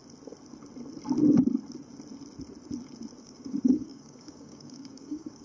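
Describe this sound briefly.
Underwater ambience picked up by a submerged camera.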